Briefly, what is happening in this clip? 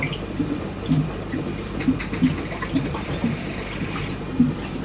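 Hot water poured slowly from a ceramic teapot into a paper drip-bag coffee filter, with brewed coffee dripping through into a glass cup: faint, irregular small drips and trickles.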